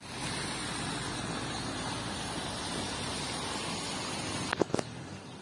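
Steady rushing noise, with a few sharp clicks about five seconds in, after which it drops a little.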